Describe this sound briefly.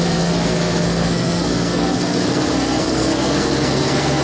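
Engine and road noise heard inside the cab of a moving vehicle: the engine runs at a steady note, with a few sharp knocks and rattles from the body over bumps.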